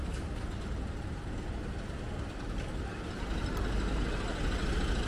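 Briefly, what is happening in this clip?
Busy city street ambience.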